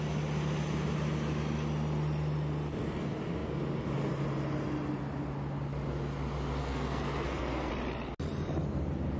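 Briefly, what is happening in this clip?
Highway traffic with heavy trucks driving past: a steady, loud drone of diesel engines and tyre noise. The sound changes abruptly several times, as one passing vehicle gives way to another.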